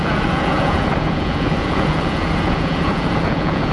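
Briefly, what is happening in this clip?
Helicopter in flight: the steady, loud drone of rotor and engine, with a faint high whine held on a constant pitch.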